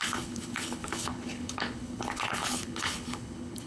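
A spoon scraping cheesy rice out of a flexible retort pouch into a ceramic bowl. It comes as a handful of short scrapes and crinkles of the pouch as the food slides out.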